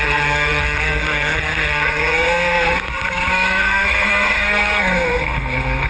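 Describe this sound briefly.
125 cc two-stroke racing kart engine at high revs, heard from on board the kart.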